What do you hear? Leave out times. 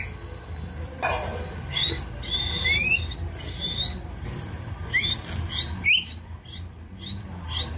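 A ring-necked parakeet gives sharp, rising whistles and chirps in short separate calls, more than a dozen spread through.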